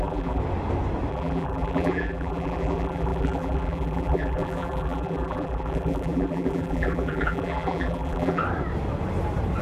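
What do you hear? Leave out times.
Shinano Railway electric train running along the line, heard from inside the cab: a steady rumble of wheels on rail with scattered short clicks from the track.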